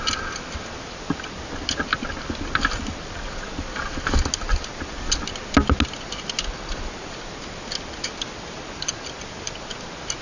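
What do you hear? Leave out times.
Metal climbing hardware on a rope clicking and knocking as it is worked.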